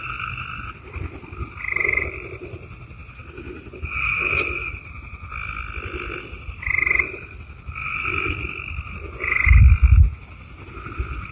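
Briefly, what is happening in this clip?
Frogs calling faintly at night.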